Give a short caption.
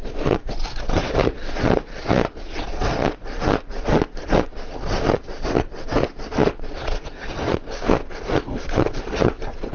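Close-miked biting and chewing of frozen shaved ice.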